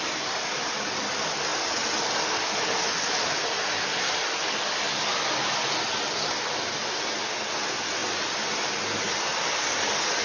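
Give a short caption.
Model trains running on the layout's track, a steady whirring rush of wheels and motors close to the microphone.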